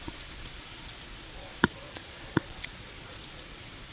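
A few faint computer mouse clicks, the two clearest a little under a second apart in the middle, over quiet room tone.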